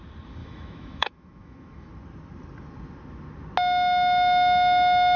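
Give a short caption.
Touch-tone (DTMF) tones over a railroad radio: three short beeps dialing '3-3-2', the tone code that calls up the dispatcher. A radio click follows.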